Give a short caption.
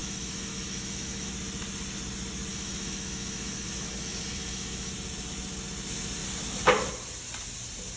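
Hammer blows on the steel yoke of a truck's drive-axle U-joint during its removal: a few scattered sharp metal strikes.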